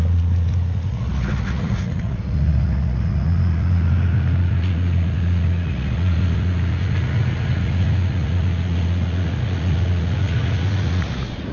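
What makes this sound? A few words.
vehicle engine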